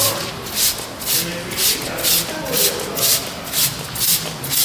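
Hand-held trigger spray bottle being pumped over and over, about three quick hissing squirts a second, misting a detailing product onto a car's paintwork. The squirts are faint.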